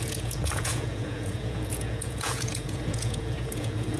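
Plastic wrapper of a fun-size Snickers Peanut Butter bar being handled, with sparse crinkles and two sharp clicks. The first click, about half a second in, comes with a dull thump and is the loudest sound; the second comes about halfway through. A low steady hum runs underneath.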